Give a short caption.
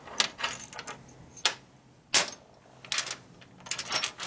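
Steel engine bolts and washers clinking against each other and on a metal workbench as they are picked up and sorted, in irregular sharp clicks with short quiet gaps.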